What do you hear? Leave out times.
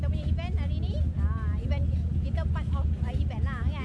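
A woman talking, with other voices around her and a steady low rumble underneath.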